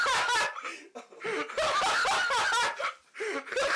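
Loud laughter in three long bursts with short breaks between them.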